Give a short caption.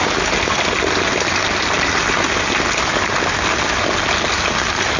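Steady rain falling, an even hiss with scattered sharper taps of single drops.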